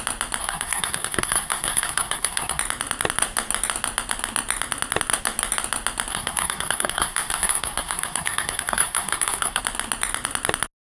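Light, quick clicks in an even stream, about seven a second, for small balls dropping one by one onto a growing pile. They stop abruptly near the end.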